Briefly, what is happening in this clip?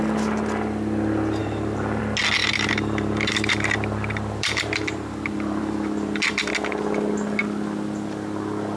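A distant engine droning steadily and slowly fading away.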